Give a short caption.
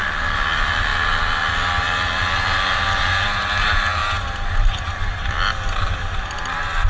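Onboard sound of a racing moped's small engine running hard, its pitch rising and falling with the throttle. The frame rattles over the rough dirt track and wind buffets the microphone.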